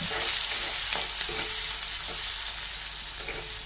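Chopped onions sizzling in hot oil in a metal karai, stirred with a spatula that scrapes and taps against the pan now and then.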